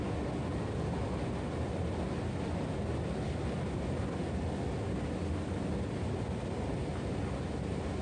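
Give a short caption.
A long escalator running, heard while riding it: a steady low rumble from its moving steps and drive.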